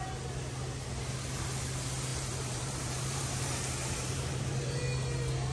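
Lake paddle steamer under way: a steady low hum from its paddle-wheel drive under an even rush of wind and water on the open deck.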